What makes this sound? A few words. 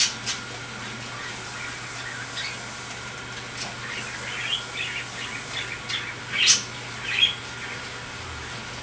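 bird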